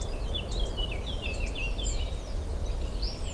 Two meters from the top of the hill. You can hear wind and birds. Microphones where placed on a bush. Mic: Lom Usi Pro.